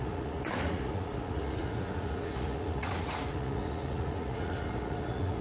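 Outdoor ambience at a military parade: a steady low hum and background noise, broken by one sharp brief noise under a second in and two more close together just after three seconds in.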